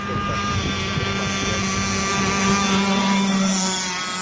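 Gizmo 30cc two-stroke gas engine of a radio-controlled speedboat running at speed, a steady buzz that dips slightly in pitch near the end as the boat passes close by.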